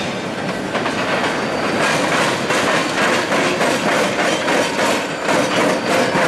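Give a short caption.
Freight train rolling past, its wheels clicking over the rail joints and switches.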